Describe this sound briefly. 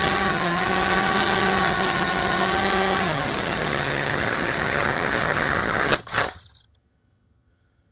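Wind rushing over the onboard camera of a Tuffwing flying-wing drone, with its electric motor and propeller whining.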